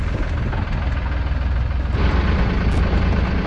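Boat engine idling with a steady low drone. About two seconds in, water starts splashing and rushing as a hooked fish is hauled in by hand line thrashes at the side of the boat.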